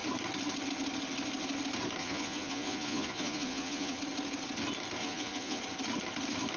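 Facit CA1-13 electromechanical calculator running an automatic long division by repeated subtraction. Its electric motor drives the mechanism through rapid cycles, giving a fast, even clatter over a steady hum.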